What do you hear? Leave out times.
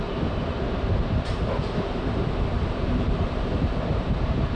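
NS VIRM double-deck electric train standing at a platform, heard from its cab: a steady low rumble from its onboard equipment.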